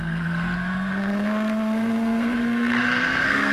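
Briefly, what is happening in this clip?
Race motorcycle engine heard from onboard at racing speed.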